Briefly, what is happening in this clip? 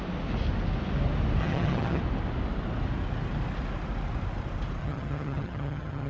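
Street traffic noise: a car driving slowly round a roundabout close by, over a steady background of town traffic.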